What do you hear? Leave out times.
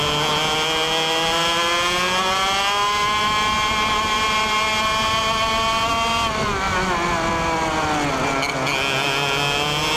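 IAME Leopard 125cc two-stroke kart engine heard onboard at racing speed.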